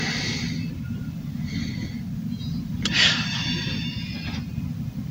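Covered grain hopper cars of a short freight train rolling slowly past, heard from inside a car as a steady low rumble, with three brief hissing bursts, the last and loudest about three seconds in.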